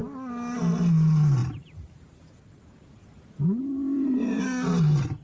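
Lion roaring: two long moaning roars, each rising and then falling in pitch, the second following the first after a pause of about two seconds.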